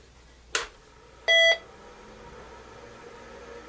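The PC XT clone's power switch clicks on, and about half a second later the PC speaker gives one short, loud beep. A faint steady hum from the power-supply fan and spinning drives follows.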